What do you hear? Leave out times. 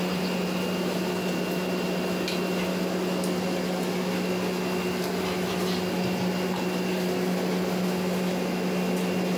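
A steady low hum with an even hiss behind it, and a few faint clicks.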